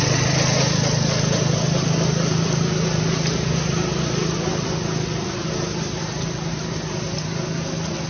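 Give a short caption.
A motor engine running steadily.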